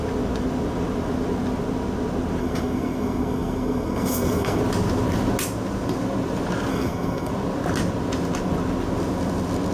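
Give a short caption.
Model train layout humming steadily.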